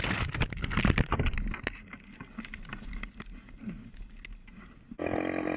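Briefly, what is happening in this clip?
Sport ATV engines running hard at speed, with wind buffeting the helmet-mounted camera, over several short cuts; one stretch holds a steady high-revving engine note.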